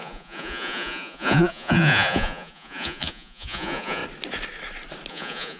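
A person breathing, with two short, loud sighs falling in pitch about one and a half seconds in, and a couple of sharp clicks later.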